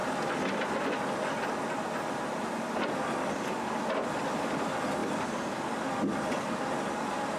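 Timber truck's hydraulic loader crane at work loading logs: the truck's engine and crane hydraulics run steadily, with a few sharp knocks of logs handled in the grapple. The sound drops abruptly near the end.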